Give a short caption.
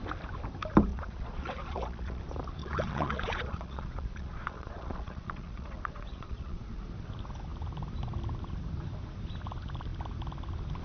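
Fishing kayak on the water: a steady low rumble with water moving against the hull and the small clicks and noises of the angler's reel and tackle being handled.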